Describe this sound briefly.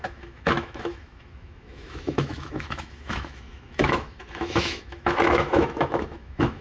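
Pistols and hard plastic gun cases being handled: irregular clicks, knocks and rustling.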